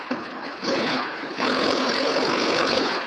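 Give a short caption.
Handheld power tool run in short bursts as its trigger is pulled and released.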